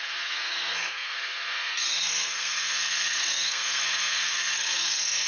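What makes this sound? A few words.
angle grinder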